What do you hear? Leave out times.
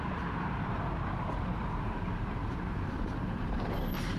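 A car drives past along the street.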